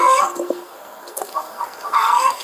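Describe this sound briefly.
Chunks of onion, carrot and lemon tipped from a stainless steel bowl knock and clatter into a steel stockpot of tripe.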